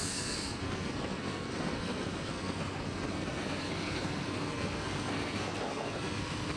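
Wind rush and road noise from a motorcycle cruising at expressway speed, picked up by an action camera on the bike, with the steady hum of a Honda CB1100EX's air-cooled inline-four engine underneath.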